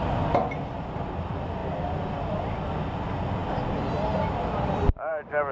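Stock car engines running on the track, a steady dense rumble with faint voices under it, cut off suddenly about five seconds in by a race-control radio voice.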